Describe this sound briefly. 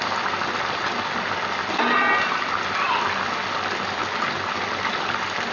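Pomfret curry simmering in an open pan, a steady bubbling hiss.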